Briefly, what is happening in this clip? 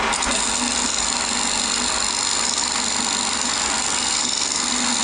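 A wood lathe spins a glued-up stacked bowl blank of Cuban mahogany and padauk while a gouge cuts it, bringing it into round.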